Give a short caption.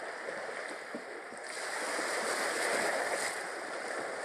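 Water splashing and sloshing around a kayak out on the water, with wind buffeting the microphone. The sound swells and eases irregularly throughout.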